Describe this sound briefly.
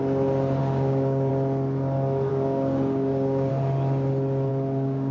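Cessna 402B's twin piston engines and propellers at takeoff power, heard from inside the cockpit: a steady, even drone through the takeoff roll and liftoff.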